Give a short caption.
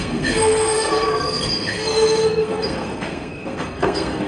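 R160-series New York subway train rolling slowly past, its steel wheels squealing over a steady rail rumble.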